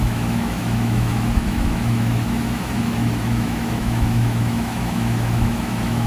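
Steady low mechanical hum over a faint even hiss.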